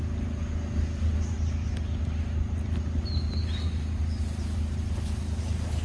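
A steady low hum, like a motor or engine running, with a short high chirp about three seconds in.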